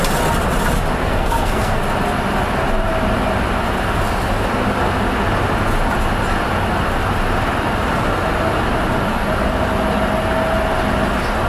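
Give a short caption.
Running noise inside a Hino Poncho small diesel bus: a steady engine drone and road rumble, with a faint whine coming and going.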